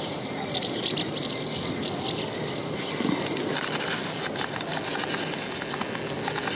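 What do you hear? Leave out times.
Swallows twittering.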